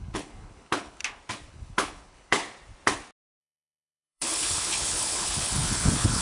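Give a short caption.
About eight sharp clicks and knocks over a low rumble.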